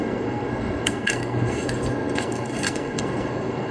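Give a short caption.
A small precision screwdriver and tiny screws clicking and tapping against a 3D-printed plastic speaker housing as screws are driven into its top panel: scattered sharp clicks.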